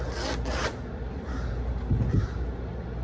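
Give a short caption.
Pencil drawing marking lines along a 2x4 held against the wall: a quick run of short scratchy strokes.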